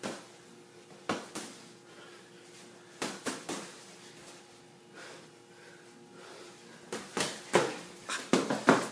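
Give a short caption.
Padded boxing-glove punches landing during sparring: a few scattered thuds.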